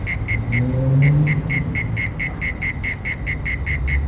neoscenes: critters under the bridge